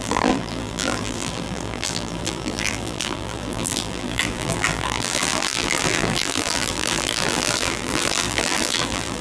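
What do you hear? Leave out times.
Crunching and chewing of crispy fried chicken drumsticks.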